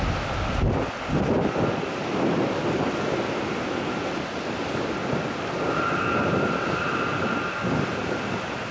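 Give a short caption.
Wind buffeting the microphone over the low rumble and water wash of a passing E-Flexer class ro-pax ferry.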